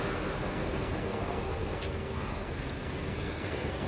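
Steady low hum of a running engine, with a faint voice at the very start and a single sharp click about two seconds in.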